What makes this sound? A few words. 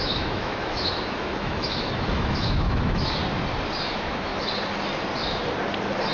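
footsteps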